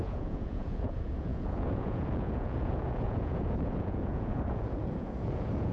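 Steady, heavy wind rush over the microphone of a moving motorcycle, with the bike's running noise underneath.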